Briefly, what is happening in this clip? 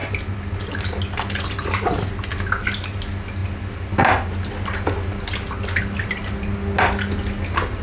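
Water sloshing and splashing in a stainless steel pot as eggplants are washed by hand, with occasional sharp knocks against the pot.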